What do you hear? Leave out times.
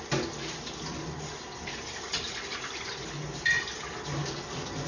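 Washing-up at a kitchen sink: dishes, pans and cutlery clinking and clattering now and then over running tap water and a steady low hum.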